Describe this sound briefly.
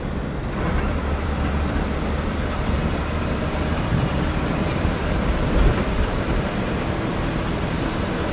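Inside a moving KSRTC bus: its diesel engine running with road and cabin noise as it drives along a highway.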